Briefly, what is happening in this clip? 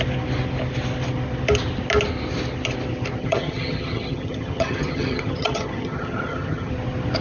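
Sparse small clicks and scrapes of fingers and a tool working at the groove of an aluminium oil-filter housing, picking out a crumbling old O-ring. A steady low hum runs underneath.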